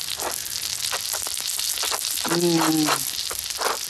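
Butter sizzling with small crackling pops on a hot flat-top griddle under a sandwich frying in it. A short low hummed 'mm' from a man about two and a half seconds in.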